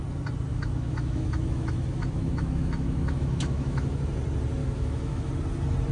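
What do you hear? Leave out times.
Semi truck's diesel engine rumbling steadily inside the cab.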